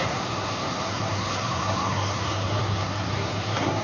Sound effects > Objects / House appliances
Macro This is a recording of an door shutter closing completely. The sound captures the entire event from start to finish. Meso The event is broken down into distinct actions: the slow descent of the shutter, the final closing motion, and the closing of the horizontal slats. The sound is a combination of the continuous sound of the shutter lowering, followed by the percussive 'clack' of the slats closing together. Micro The recording has a distinct two-part sonic envelope. The initial sound is a continuous, mechanical rumble or whirring noise with a low frequency, indicating the downward movement of the shutter. This is followed by a series of distinct, sharp clicks and clacking sounds as the slats interlock and move upward to close the gaps, creating a staccato effect. Technical Recorded with a Rode Wireless GO II RX, using two TX and an Android phone.
everyday, house